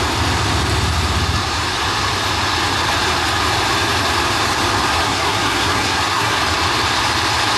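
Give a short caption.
Plasser & Theurer 08-32 U ballast tamping machine at work.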